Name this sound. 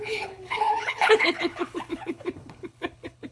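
laughter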